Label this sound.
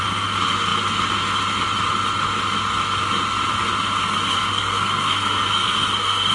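coffee grinder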